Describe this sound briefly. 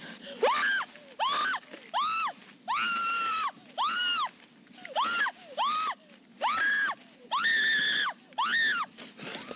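A woman screaming over and over.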